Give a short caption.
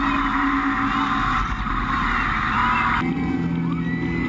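Jet boat running through whitewater rapids.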